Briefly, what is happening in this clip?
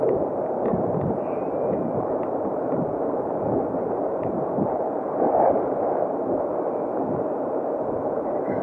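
Steady rush of wind on the microphone mixed with tyre noise on tarmac from a bicycle riding at speed along a road.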